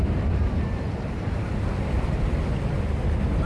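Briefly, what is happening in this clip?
Passenger ship's engine rumbling steadily under way, with wind buffeting the microphone.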